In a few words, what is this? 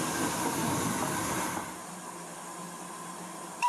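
steam locomotive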